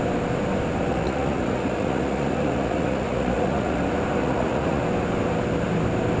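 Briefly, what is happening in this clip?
Cabin noise inside a KAMAZ-6282 electric bus on the move.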